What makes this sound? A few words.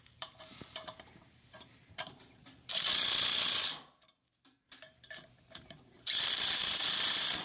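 impact driver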